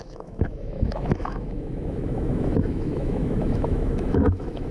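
Muffled rumble of moving water picked up by a GoPro inside its waterproof housing underwater, slowly growing louder, with scattered sharp clicks and knocks from the housing.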